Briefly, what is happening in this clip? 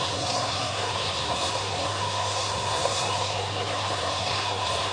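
Bench belt-and-disc sander with a 100 × 914 mm belt running steadily, its motor humming under the hiss of a wooden piece being sanded on the abrasive belt.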